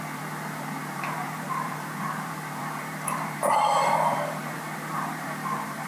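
A single short, sudden breath noise from a person, starting a little past halfway and fading over about a second, over faint room noise.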